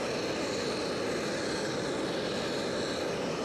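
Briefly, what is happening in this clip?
Jet engines running, heard as a steady rush with a low rumble.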